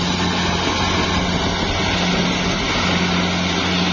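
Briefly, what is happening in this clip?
Kubota DC-70 Plus combine harvester's diesel engine and machinery running steadily as it cuts rice, a loud, even low drone.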